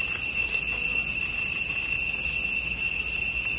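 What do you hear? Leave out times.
A steady high-pitched whine holds unbroken throughout. Under it are a few faint scrapes of a knife cutting through fish flesh and along the scales on a wooden board.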